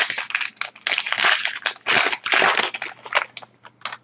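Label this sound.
card pack wrapper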